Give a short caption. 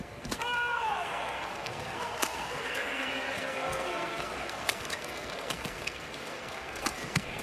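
Badminton rally.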